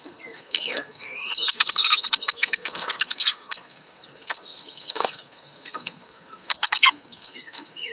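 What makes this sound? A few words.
songbird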